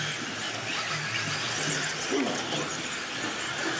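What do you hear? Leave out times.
Several electric 1/10-scale RC buggies racing on a clay track. Their motors make a steady din of overlapping high whines that rise and fall as the drivers work the throttle.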